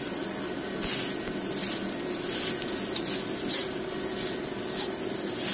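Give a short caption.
Fried rice sizzling steadily in a hot wok.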